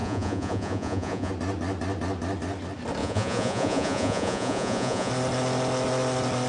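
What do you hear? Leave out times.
Red Bull Mazda MX-5 drift car's four-rotor rotary engine idling steadily.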